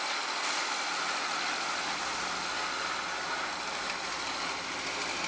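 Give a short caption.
Engine of a 1959 Menck M60 cable excavator running steadily.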